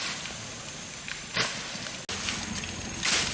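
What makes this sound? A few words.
hand tool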